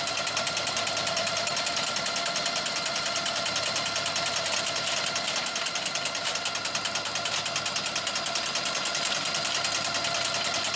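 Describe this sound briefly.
Rigitrac SKH95 tractor's engine running steadily while the boom-mounted Mense RP 8L clearing shear cuts through brush, its reciprocating blades chattering rapidly and evenly.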